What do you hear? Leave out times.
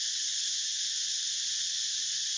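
A dense insect chorus shrilling steadily and high-pitched, without a break or change.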